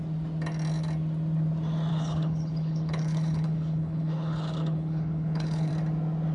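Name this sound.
swing chain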